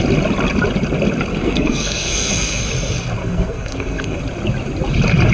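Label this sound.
scuba regulator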